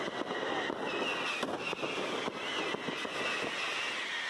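Fireworks on a balão fogueteiro, a paper hot-air balloon carrying a firework rig, going off with dense, rapid, irregular crackling and popping.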